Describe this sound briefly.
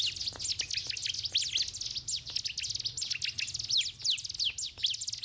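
Bar-winged prinia (ciblek) singing: a rapid, continuous high chatter of chirps.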